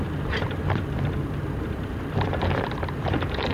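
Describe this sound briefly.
Steady road and engine rumble of a moving car heard from inside the cabin, with several short sharp knocks and clicks scattered through it.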